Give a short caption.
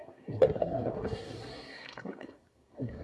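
A diver breathing underwater through a regulator.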